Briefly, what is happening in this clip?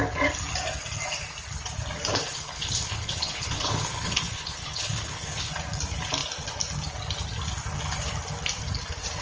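Surmai (kingfish) steaks shallow-frying in oil on a flat tawa, a steady high sizzle, with scrapes and taps of a steel spatula against the pan as the pieces are turned over.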